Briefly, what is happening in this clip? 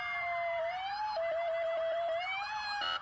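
Sheriff's patrol car sirens approaching.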